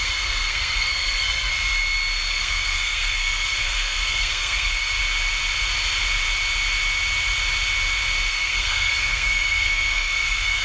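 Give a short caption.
F-100 Super Sabre's Pratt & Whitney J57 turbojet running steadily: a loud, even high whine over a rushing hiss and a low rumble, its pitch shifting slightly a few times.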